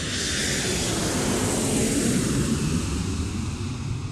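Jet airliner's engines at high thrust as it rolls down the runway: a loud rumble and hiss that builds to a peak about two seconds in, then slowly fades.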